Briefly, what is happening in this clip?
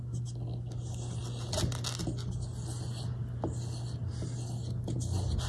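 Soft, scratchy rubbing strokes of a woodcarving V-tool being drawn along a strop, polishing the edge of a tool that has gone dull. A steady low hum sits underneath.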